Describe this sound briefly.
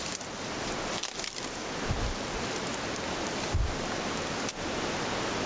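Continuous rustling and crackling of dry bracken fronds and twigs brushing against the camera and its on-camera microphone as people push through thick undergrowth.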